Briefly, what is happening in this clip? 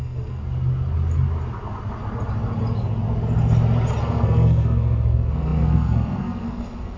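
A motor vehicle driving past on the street.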